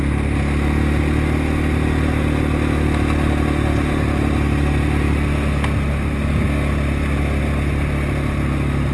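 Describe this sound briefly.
Small off-road vehicle engine running steadily while driving a rough dirt track.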